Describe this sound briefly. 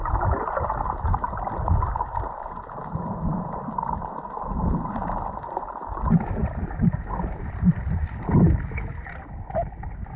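Muffled underwater sound through a waterproof camera housing: water rushing and gurgling in uneven surges as the swimmer moves.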